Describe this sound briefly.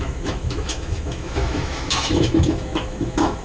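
Small screws and a screwdriver clicking and tapping against the stainless steel top of a gas countertop stove as the screws are started and threaded in by hand.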